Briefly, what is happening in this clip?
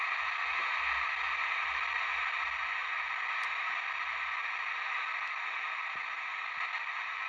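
Sony ICF-2001D receiver giving a steady hiss of static as it is tuned across the airband with no aircraft transmission found. A few faint clicks come from the tuning knob being turned.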